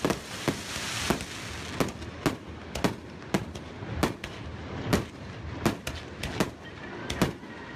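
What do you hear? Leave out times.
Aerial firework shells bursting in quick succession.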